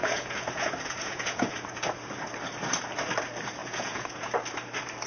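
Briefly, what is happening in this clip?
Newfoundland puppies at a food bowl: quick small clicks and crackles of kibble being crunched and newspaper rustling under their paws, with small puppy whimpers.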